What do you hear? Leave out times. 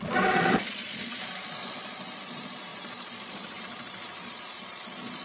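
Richpeace automatic pattern sewing machine stitching at speed as its clamped template is driven under the needle head: a steady, high-pitched machine whir.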